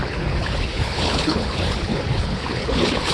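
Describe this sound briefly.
Sea waves washing against the rock blocks of a breakwater, the surf hiss swelling up several times, under steady wind noise on the microphone.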